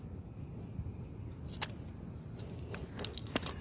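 Low steady outdoor background rumble with a few light clicks and taps, one about two seconds in and a quick cluster near the end, as a wooden ruler and small persimmon fruits are handled and set down on concrete pavement.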